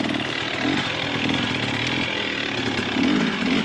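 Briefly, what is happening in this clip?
KTM 300 XC TBI two-stroke dirt bike engine revving up and down again and again as the throttle is worked while riding a muddy woods trail.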